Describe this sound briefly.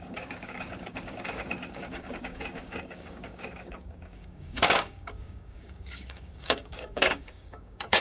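The blade-height crank of a Bosch GTS 635-216 table saw being turned by hand.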